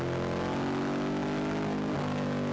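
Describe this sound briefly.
Race motorcycle engine heard from an onboard camera on the bike, its revs rising and falling through corners.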